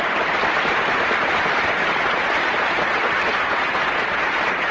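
Studio audience applauding steadily, heard on an old radio broadcast recording.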